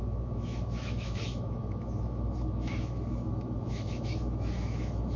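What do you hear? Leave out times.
Stretchy fabric of an arm-shaper compression sleeve rubbing and brushing in a few short strokes as it is pulled up and smoothed along the arm, over a steady low hum.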